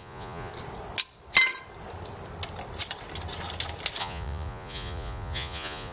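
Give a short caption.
Repeated metallic clinks and clanks of a brush cutter's sheet-metal muffler knocking against metal as it is handled, set on a wire grill and put into a burner.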